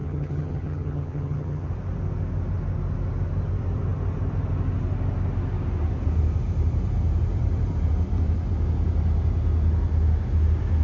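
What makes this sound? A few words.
ship engine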